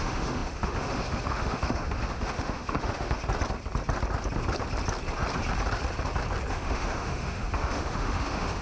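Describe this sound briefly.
Mountain bike descending fast on a dusty, stony trail: tyres crunching over dirt and loose rock, the bike rattling with constant small knocks, and wind rushing over the camera microphone.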